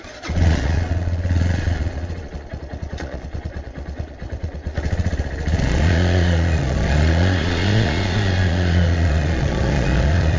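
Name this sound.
motorcycle engine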